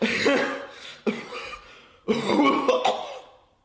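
A person coughing, three loud coughs about a second apart, each trailing off.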